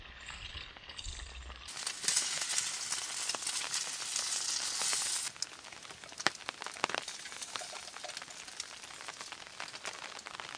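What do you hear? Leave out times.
Moistened fine cornmeal sizzling in hot oil in a pan as it is stirred, with sharp crackles and pops throughout.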